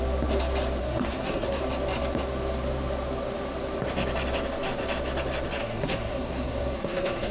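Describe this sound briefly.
Soft-lead pencil writing on paper, faint.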